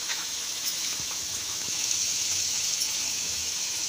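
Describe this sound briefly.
Stuffed bread rolls deep-frying in hot oil.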